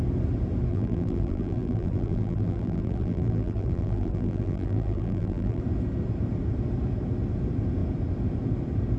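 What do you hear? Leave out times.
Cabin noise of an Airbus A330-203 heard from beside the engine during descent: a steady, loud rumble of airflow and the General Electric CF6-80E1 turbofan with a steady engine hum.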